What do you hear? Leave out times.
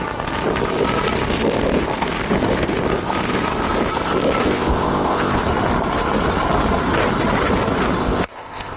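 Cyrusher Ovia fat-tyre electric bike being ridden on a gravel lane. The first part is heard from the roadside.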